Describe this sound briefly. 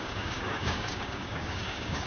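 Freight train's open gondola wagons rolling past close by.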